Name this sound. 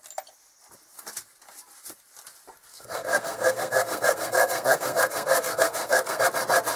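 hand saw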